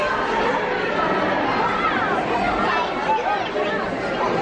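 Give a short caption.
Chatter in a busy restaurant dining room: many overlapping voices, adults and children, with no single voice clear.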